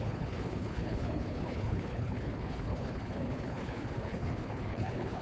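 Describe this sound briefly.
Bus engines running steadily as coaches pull slowly into a boarding shelter close by, with the voices of a waiting crowd mixed in.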